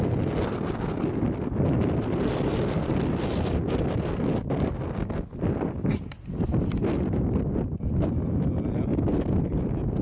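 Strong wind buffeting the microphone, a steady low rumble with brief lulls about five and a half and six and a half seconds in.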